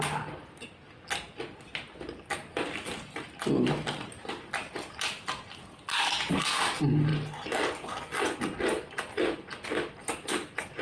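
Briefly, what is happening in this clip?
Close-miked eating by hand of rice with fried kerupuk crackers and side dishes: steady wet chewing and mouth clicks.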